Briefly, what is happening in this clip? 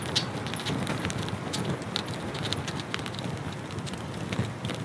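Small campfire in a metal fire bucket crackling, with irregular sharp snaps and pops over a steady low background noise.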